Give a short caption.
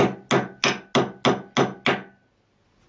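Hammer driving a wedge into the top of a hatchet handle to lock the head on.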